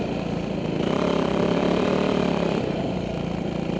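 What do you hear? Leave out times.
2006 Yamaha YZ450F's single-cylinder four-stroke engine under way on the trail, its revs rising and falling again and again as the rider works the throttle.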